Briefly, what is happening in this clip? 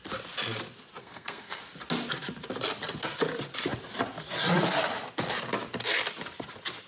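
A corrugated cardboard roll-in tray being folded by hand: the sides are creased, rolled in and pushed into place.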